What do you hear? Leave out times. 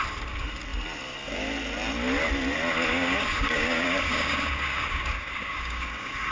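Motocross bike engine revving up and falling back again and again as the rider accelerates and shifts through the gears, over heavy wind rush and buffeting on the helmet-mounted microphone.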